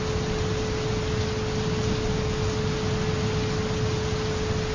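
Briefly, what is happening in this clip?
Steady rain on a surface, with a single steady tone at about 432 Hz held beneath it.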